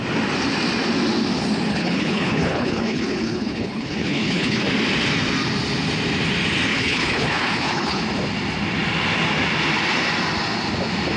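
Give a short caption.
Freight train of flat and covered wagons rolling past close by.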